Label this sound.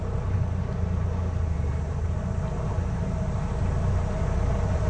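boat engine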